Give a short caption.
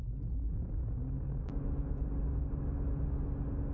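Road and engine noise inside a Jeep's cabin while it tows a travel trailer: a steady low rumble.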